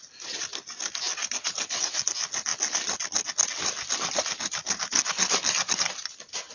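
Fingers rubbing and scratching at the surface of a stone in a fast run of short scrapes, with one louder scrape near the end.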